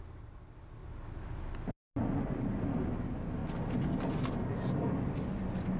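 Truck engine and road noise heard from inside the cab while driving in city traffic. The sound cuts out for a moment about one and a half seconds in, then returns louder, with a steady low drone and a few short ticks.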